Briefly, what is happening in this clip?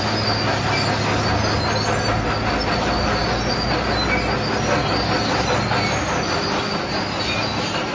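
Crawler bulldozer pushing rock and earth: its diesel engine runs under load while the steel tracks squeal and clank.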